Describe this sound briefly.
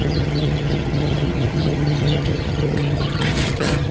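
Birds chirping over a low, steady distant hum that slowly fades.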